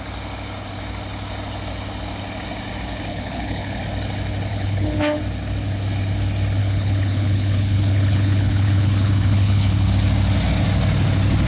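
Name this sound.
diesel train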